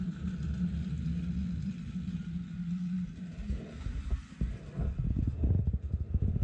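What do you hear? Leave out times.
Motorized toy Amtrak train running around its plastic track, a steady buzzing motor hum.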